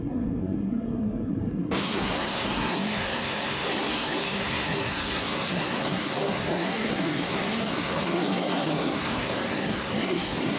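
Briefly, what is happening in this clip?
Low, steady road rumble of a vehicle driving.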